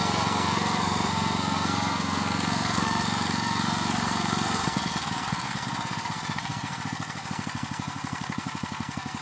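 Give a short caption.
Honda GX340 single-cylinder engine of a Grillo G107D walk-behind tractor running a 27-inch rotary tiller.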